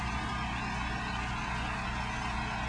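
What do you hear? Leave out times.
Heavy diesel truck engine running steadily with a low, even hum.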